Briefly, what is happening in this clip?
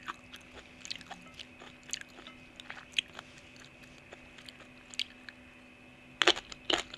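Close-miked chewing and crunching of spicy mango salad and rice.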